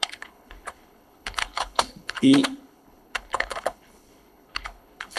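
Typing on a computer keyboard: quick runs of key clicks in several bursts, separated by short pauses.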